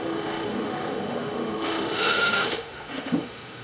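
Electric pottery wheel running steadily, with fingers rubbing on the wet clay of the spinning bowl. There is a short scraping rasp about two seconds in, then the sound dies away.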